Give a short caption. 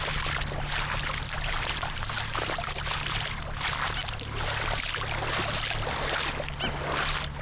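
Gumboots wading through shallow floodwater, splashing and sloshing in a quick, irregular run of strokes, over a steady low rumble.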